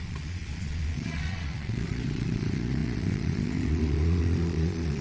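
An engine running, with a second engine note rising slowly in pitch from about two seconds in.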